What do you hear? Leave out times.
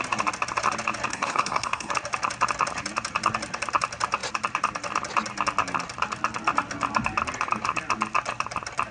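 Small model steam engine with a double-acting cylinder running an Erector set build, giving a fast, continuous clicking clatter of its exhaust and metal gearing.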